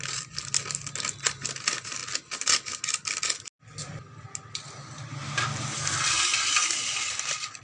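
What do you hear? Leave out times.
Metallized plastic snack packet crinkling and crackling as it is handled.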